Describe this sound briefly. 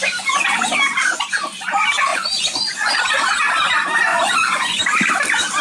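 A flock of domestic turkeys calling all at once: a continuous, dense chatter of many overlapping clucks and calls with no pauses.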